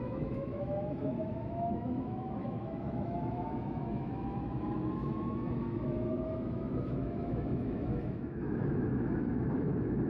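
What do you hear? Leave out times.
Seoul Metro Line 8 subway train pulling out of a station and accelerating, heard from inside the car. The traction motors' electric whine climbs in several rising tones over a steady rumble of the running gear.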